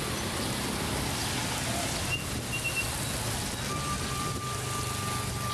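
Steady low rumble of passing road traffic. A thin, steady high tone holds for about two seconds near the end.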